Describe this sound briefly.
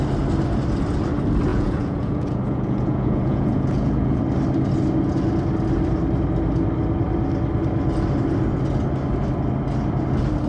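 Mercedes-Benz Citaro facelift city bus engine idling while stationary at a stop: a steady low hum.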